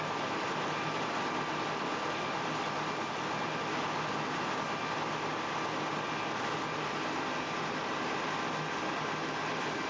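Diesel engine of the DC121 light-railway locomotive running steadily under way, heard from inside its cab, with a steady whine near the top over the running noise of the train.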